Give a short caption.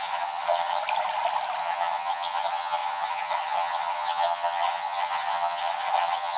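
Running water trickling and splashing steadily, a bright, even sound with no low rumble.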